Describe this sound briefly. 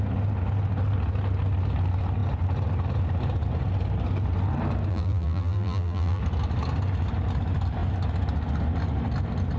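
Drag-race Chevrolet truck engine idling steadily with a low rumble.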